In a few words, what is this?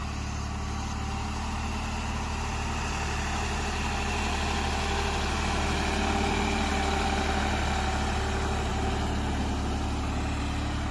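tractor engine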